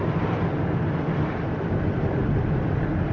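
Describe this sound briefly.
Steady road and engine noise of a moving car.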